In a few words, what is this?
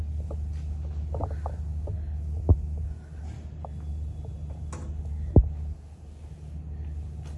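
hum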